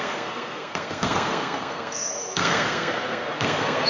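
Basketball bouncing on a wooden court, with sneakers squeaking on the floor: a short high squeak about two seconds in and another near the end.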